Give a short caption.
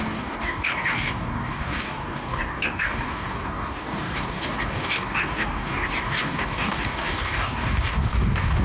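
A beagle and a small white dog playing together on artificial turf, with scattered short, high sounds from their play.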